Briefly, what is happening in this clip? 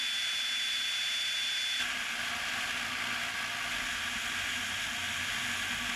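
Piper Cherokee's engine and propeller running at low power with wind rush across an outside-mounted microphone, through touchdown, rollout and taxi.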